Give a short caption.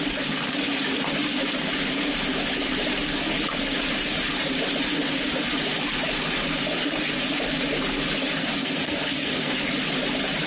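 Red fox crunching dry food from a steel bowl: faint scattered crunches and clicks over a steady hiss like running water.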